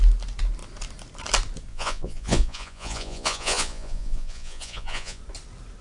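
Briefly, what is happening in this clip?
Foil wrapper of a 2022 Panini Prizm baseball trading card pack being torn open and crinkled: a run of short, irregular rips and crackles.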